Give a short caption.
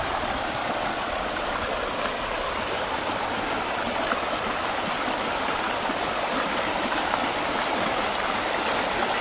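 Steady rush of the Bzyb river's water flowing along its channel.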